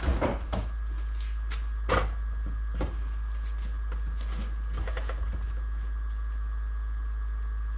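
Knocks and scrapes of a wheeled plastic garbage bin being lifted and set onto a wood-decked steel hitch platform, loudest near the start and about two and three seconds in, settling by about six seconds. Under it runs a steady low hum.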